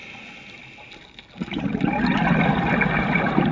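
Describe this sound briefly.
Open-circuit scuba regulator breathing heard underwater.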